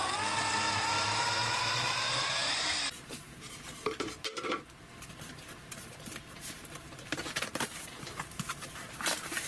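Cordless drill running a screw out of a wooden crate, its motor whine rising slightly in pitch for about three seconds before stopping suddenly. After that come scattered knocks and clatter of the loosened wooden lid boards being handled.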